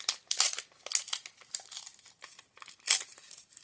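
Plastic-foil wrapper of a Magic: The Gathering Unhinged booster pack crinkling and tearing as it is opened by hand, in irregular sharp crackles, loudest about half a second in and again about three seconds in.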